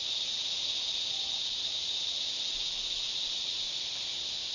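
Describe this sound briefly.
A steady, high, hissing drone of insects in the forest.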